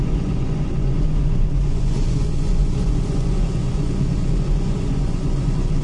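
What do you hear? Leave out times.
Aircraft pushback tug's engine running steadily as it pushes an Airbus A321 back by a tow bar on the nose gear.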